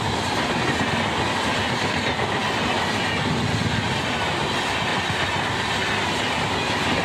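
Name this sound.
passenger train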